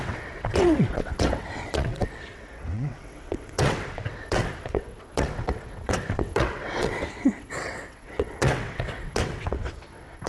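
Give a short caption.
A light volleyball-type ball bouncing on a table tennis table and being struck by hand in a rally, an irregular series of sharp knocks. Short vocal sounds from the players come in between.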